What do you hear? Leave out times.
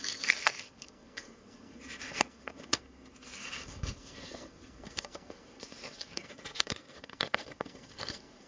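Irregular sharp clicks and short scraping sounds of hard plastic as fingers work at the edge of a laptop's hard-drive bay cover.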